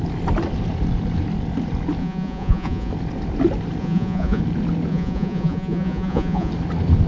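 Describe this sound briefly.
Wind on the microphone and water moving around a small fishing boat, with a faint steady hum underneath and a few light ticks scattered through.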